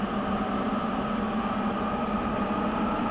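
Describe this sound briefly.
Rubber-tyred Sapporo subway train running through the tunnel, heard from inside the car.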